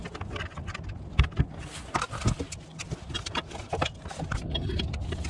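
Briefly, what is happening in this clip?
Scattered clicks, knocks and scrapes of a screwdriver prying at the filter cover in the aluminium pump housing of a Haldex Gen 4 coupling, a tight fit held in by its two O-rings.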